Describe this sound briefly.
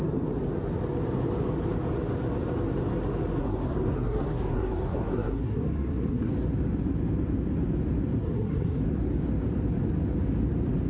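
Airbus A321 cabin noise during landing and rollout: a loud, steady rumble of the jet engines and the wheels on the runway as the airliner slows.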